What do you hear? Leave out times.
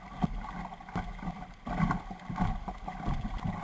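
Kayak paddling picked up by a camera on the bow of a plastic sit-on-top kayak.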